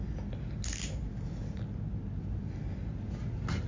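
A sharp plastic click about a second in, and a fainter one near the end, from handling a small makeup concealer tube, over a low steady room hum.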